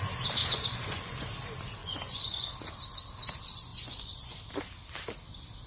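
A songbird singing: two phrases of quick, repeated high notes, each lasting a couple of seconds, over a steady low background rumble. A few sharp clicks near the end.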